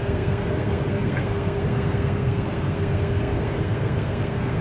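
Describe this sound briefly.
Steady rushing air and engine noise on the flight deck of an Airbus A320 on approach with the landing gear down.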